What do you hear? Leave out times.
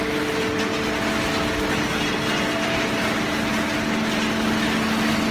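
Horizontal hydraulic baling press running: a loud, steady machine noise from its hydraulic power unit and compressing ram.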